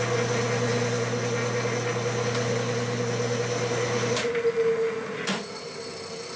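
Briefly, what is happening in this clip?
Clausing metal lathe running in back gear at slow speed with a steady hum while it takes the final threading pass on a double (two-start) thread.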